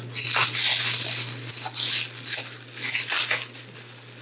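Plastic bubble wrap crinkling and rustling in quick bursts as it is pulled off a ceramic bowl, dying away near the end.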